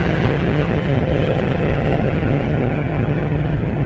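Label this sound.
engine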